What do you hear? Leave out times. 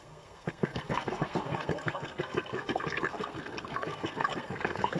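A scuba diver breathing through a demand regulator, heard from an underwater camera housing. Hissing inhalations alternate with noisy gushes of exhaled bubbles, about five slow breaths in all.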